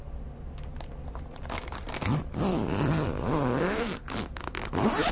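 The zipper of a zip-around tool case is pulled open slowly. A few faint clicks come first, then a rasping run of the zipper teeth from about one and a half seconds in for some two and a half seconds, and a shorter pull near the end.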